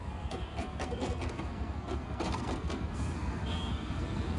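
Steady low vehicle rumble with two runs of sharp clicks, the first from about half a second to one and a half seconds in, the second around two and a half seconds in.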